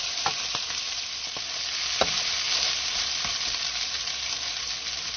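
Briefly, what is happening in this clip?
Oil sizzling steadily under small tuna and enoki mushroom pancakes frying in a nonstick pan, with a few sharp clicks and scrapes of the spatula against the pan.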